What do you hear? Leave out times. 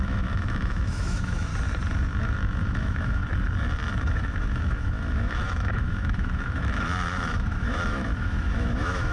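Kawasaki KDX 220 two-stroke dirt bike engine running under load, its revs rising and falling as it rides over rocks, with heavy wind noise on the microphone.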